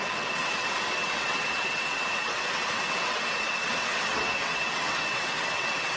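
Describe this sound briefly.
Industrial rug-washing machine running: a loud, steady machine noise with a steady high-pitched whine.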